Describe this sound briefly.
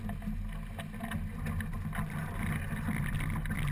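Water rushing and splashing along the hull of a small racing keelboat under sail, with wind buffeting the microphone.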